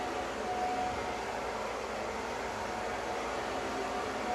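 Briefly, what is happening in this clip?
Handheld hair dryer blowing steadily, its airflow rushing with a faint motor whine that comes and goes, used on hair being brushed dry.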